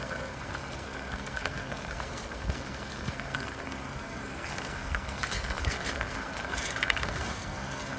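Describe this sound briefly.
City street at night: a steady hum of distant traffic with scattered ticks and knocks.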